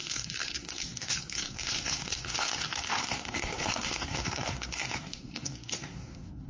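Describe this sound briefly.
A 2021 Topps Series One baseball card pack wrapper being torn open and crinkled in the hands.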